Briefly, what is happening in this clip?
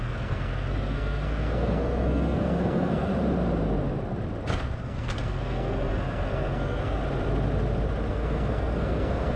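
Road vehicle engine and road noise while driving.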